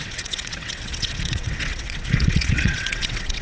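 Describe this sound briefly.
Snowboard riding through deep fresh powder.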